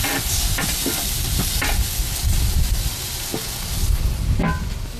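Chicken and steak skewers sizzling on the hot grate of a Weber Q gas grill as they go on, with a few sharp metal clicks of the tongs, the loudest near the end.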